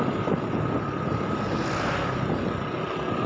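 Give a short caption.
Motor scooter being ridden along a road: engine running with a steady whine, under heavy wind buffeting on the microphone.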